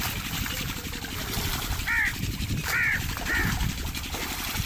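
A bird gives three short calls, about two, three and three and a half seconds in, over the steady sound of irrigation water flowing in an earthen field channel.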